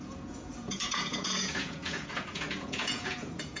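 Metal knife scraping and clinking against a ceramic plate while oil varnish is stirred and mixed: a run of short scrapes and taps starting about a second in.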